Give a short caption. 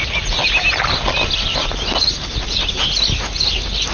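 Horses' hooves thudding and scuffing in snow as the mares play and canter, with a few sharper knocks. A steady chatter of small birds chirping runs behind.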